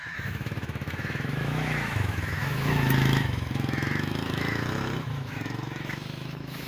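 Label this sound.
bird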